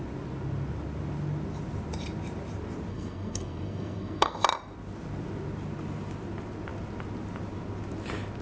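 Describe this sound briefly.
A few sharp clinks of dishes and utensils, one ringing briefly, as pizza toppings are spread on a baking tray, over a steady low hum.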